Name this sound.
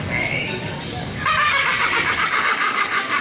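laughter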